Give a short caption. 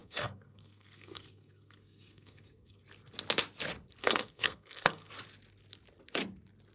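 Hands squeezing, kneading and pulling a large mass of glossy slime mixed with small beads: wet squelches and sharp clicks and pops of trapped air, coming in quick clusters with short pauses.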